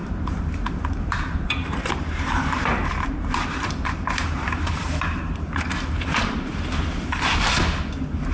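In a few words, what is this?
grinder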